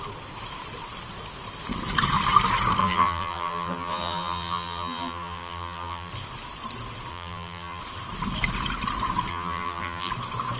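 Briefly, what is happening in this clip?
Scuba diver breathing underwater through a regulator, about four breaths. Each is a rumble of exhaled bubbles.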